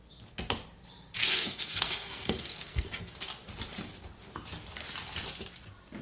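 Aluminium foil crinkling and rustling as it is handled, a loud crackly rustle full of small clicks starting about a second in, after a single sharp click.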